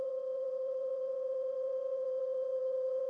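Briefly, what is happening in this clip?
Gas-fired Cotswold Heritage boiler sounding a loud, steady foghorn-like tone at one pitch with fainter overtones, growing slightly louder. It is the effect of the gas being turned up too high.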